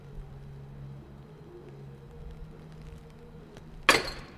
Montreal: RCA Building (outside) - RCA Building (outside)
equipment used: Stereo field recorder (Zoom H2)
Just outside the building by a dumpster